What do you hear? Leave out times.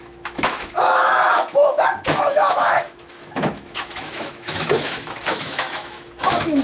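A man shouting in fits, with many sharp knocks and crashes of things being hit in between, in a small room.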